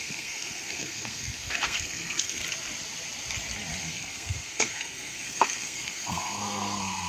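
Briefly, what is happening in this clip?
Potato slices deep-frying in hot oil in an aluminium pot over a wood fire: a steady sizzling hiss with scattered crackles and pops.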